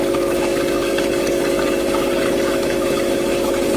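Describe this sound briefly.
Aquarium filtration running.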